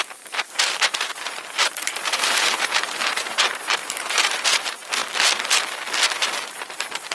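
Bicycle ridden over a bumpy grass track, heard through a bike-mounted camera: irregular rattles and knocks from the jolting, over a steady rushing noise of tyres and wind.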